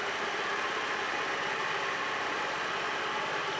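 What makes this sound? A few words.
scooter engine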